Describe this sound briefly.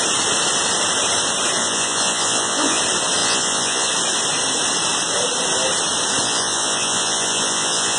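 Steady rushing of a waterfall cascading through a rocky gorge.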